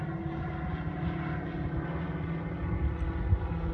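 Motorhome driving at a steady speed: a constant engine drone with road noise.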